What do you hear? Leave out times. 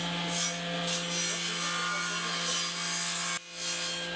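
Woodworking table saw running with a steady motor hum.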